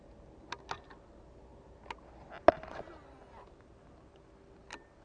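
A handful of sharp clicks and knocks over a faint steady hum, the loudest nearly two and a half seconds in, typical of fishing gear and a handheld camera being handled.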